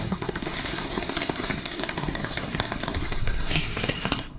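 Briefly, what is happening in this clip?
A water bong being hit.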